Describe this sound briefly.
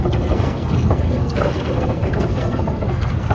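Small boat's outboard motor running steadily, with wind buffeting the microphone.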